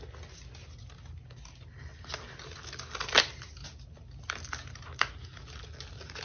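Packing material crinkling and rustling as it is pulled out of a handbag by hand, with a couple of sharper crinkles, the loudest about three seconds in.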